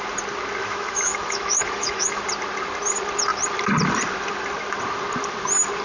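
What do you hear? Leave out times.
Indo-Pacific bottlenose dolphins whistling underwater: many short, rising whistles in quick clusters, with a few sharp clicks, over a steady low hum.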